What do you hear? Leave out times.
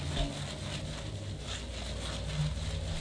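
Tap water running into a steel bowl of cockles while hands rub and stir them, the shells clicking and clattering irregularly against each other and the bowl, over a steady low hum.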